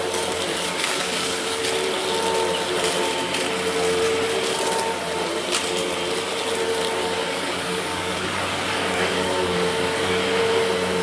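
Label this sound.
vacuum cleaner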